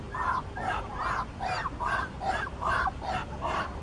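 Domestic waterfowl calling: a steady run of short, harsh calls, about two or three a second, some overlapping.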